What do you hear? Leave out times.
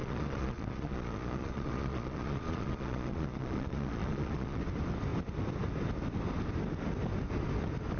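1997 BMW R1100RT's boxer twin engine running steadily while riding at road speed, with wind and road noise.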